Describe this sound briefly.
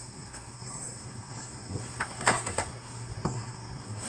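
Crickets chirping steadily, with a few scattered knocks and clatters of things being handled.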